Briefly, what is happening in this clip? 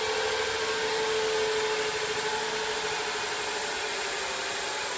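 A Mk7 Golf GTI's drivetrain, tyres and rolling road dyno rollers spinning down in a coast-down after a power run, with negative power as the readout falls from about 5000 to 2700 rpm.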